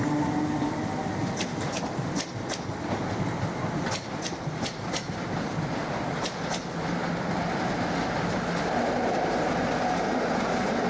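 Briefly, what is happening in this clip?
A train running through the station with a steady rumble.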